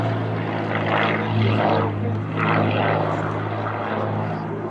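Aerobatic single-engine propeller plane's engine and propeller running with a steady low drone as it climbs vertically. A rushing noise swells and fades a few times over it.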